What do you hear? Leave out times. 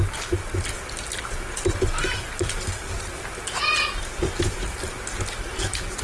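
Two people eating with their hands from steel plates: chewing, crisp crunching and clicking, and fingers squishing and mixing rice and curries.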